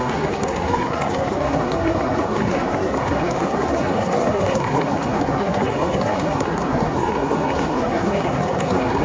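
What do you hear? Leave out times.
Small forest brook running steadily, a constant rush of water with fine trickling splashes.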